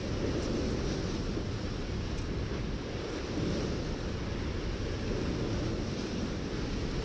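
Steady low rushing noise of river current over rocks, with wind buffeting the microphone.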